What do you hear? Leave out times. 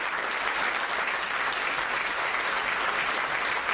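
Audience applauding, starting abruptly and holding steady.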